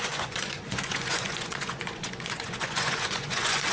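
Small plastic zip bags of round resin diamond-painting drills being handled: crinkling plastic with a quick, irregular clicking as the beads shift inside.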